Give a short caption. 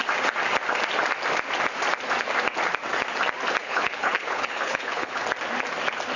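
Audience applauding, many people clapping at an even level.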